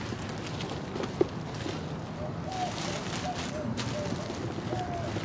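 Thin plastic dry-cleaner bag rustling and crinkling as a seed tray is handled inside it, with a sharp tick about a second in and busier crackling in the second half.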